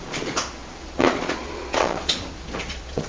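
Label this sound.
footsteps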